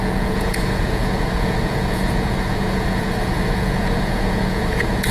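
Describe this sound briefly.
Building ventilation running.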